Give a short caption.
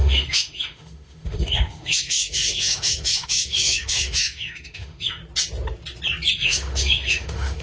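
Budgerigars chattering.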